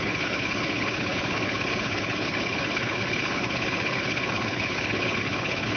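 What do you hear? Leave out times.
Steady drone of the barge's engine-driven sand-unloading machinery running, with a constant high whine over it.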